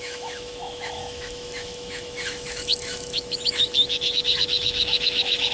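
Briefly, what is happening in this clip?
Wild animal calls.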